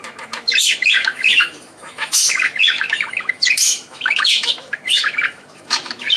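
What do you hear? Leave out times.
Budgerigars chirping and chattering: quick runs of short, high calls.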